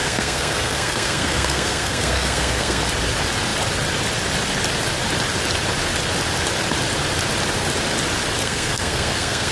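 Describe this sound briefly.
Steady rain falling under a tree canopy onto leaves, grass and a puddled dirt patch, with scattered louder single drops.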